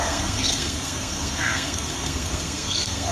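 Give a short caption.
Chana dal kachoris sizzling steadily as they deep-fry in hot oil, while a bird calls several times in short repeated calls, each louder than the frying.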